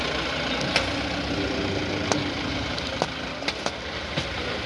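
An engine idling steadily, with several light clicks and knocks scattered through it.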